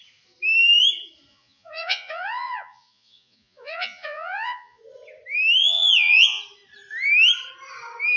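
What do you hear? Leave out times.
Indian ringneck parakeet calling.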